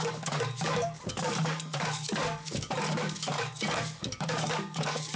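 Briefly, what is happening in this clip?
Group hand drumming on djembes and metal goblet drums (darbukas), many players striking together in a steady, fast rhythm with a bright, clanking edge.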